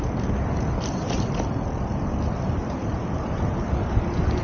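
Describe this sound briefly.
Steady low rumble of road traffic: a motor vehicle's engine and tyres on the street.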